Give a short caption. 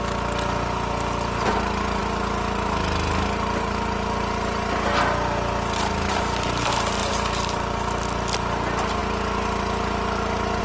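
Gasoline engine of a Timberwolf TW-5 hydraulic log splitter running steadily, its pitch sagging briefly a few times as the splitter takes load.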